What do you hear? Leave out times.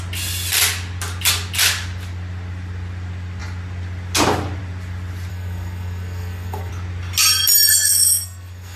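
Engine-rebuild workshop sounds.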